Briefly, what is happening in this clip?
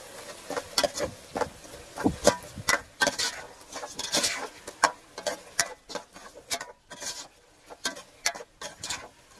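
Metal ladle clinking and knocking against a metal cooking pot while stirring and spooning broth over fish.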